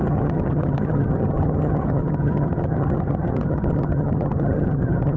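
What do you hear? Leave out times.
Wind buffeting the microphone of a motorcycle-mounted action camera while riding, a steady low rumble with the motorcycle's running underneath.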